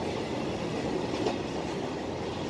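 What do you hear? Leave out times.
Freight train of oil tank wagons rolling past close by: a steady rumble of wheels on rail with clickety-clack over the rail joints.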